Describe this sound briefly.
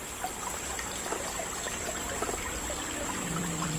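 Tropical forest ambience: an even rushing hiss like running water, scattered with small crackles, over a thin steady high tone.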